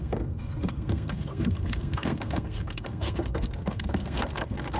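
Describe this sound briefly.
Rapid, irregular clicking and rattling of a hand ratchet and metal parts being worked on bolts under a car, over a low steady hum.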